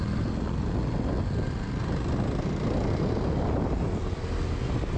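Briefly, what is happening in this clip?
Trail motorcycle's engine running steadily as it is ridden along a rough dirt track, mixed with a heavy low rumble of wind on the microphone.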